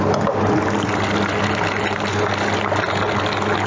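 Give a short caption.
Soft-serve ice cream machine humming steadily on its wash cycle while the rinse water is drawn off through the dispensing valve and splashes into a plastic jug.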